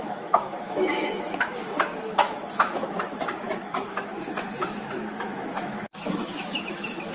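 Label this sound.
clicking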